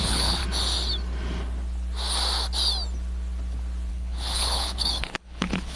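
Sleeping ferret snoring, picked up close by a microphone held at its nose: four soft snoring breaths about two seconds apart, some with little squeaky chirps, over a steady low hum.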